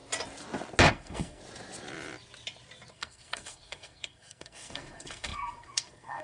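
Metal clicks and clanks of a wrench being fitted and worked on a brake caliper bolt, with a heavy knock about half a second in.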